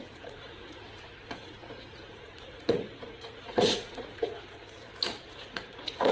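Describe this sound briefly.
Plastic bag rustling and crinkling, with a few sharp knocks and clicks as food is packed into a foil-lined cardboard box.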